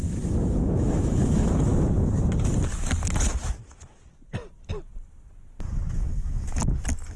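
Wind buffeting an action camera's microphone as a skier descends through powder, with knocks from skis and snow. About three and a half seconds in, the rushing drops away for about two seconds as powder covers the camera, with a few sharp knocks, and then it returns.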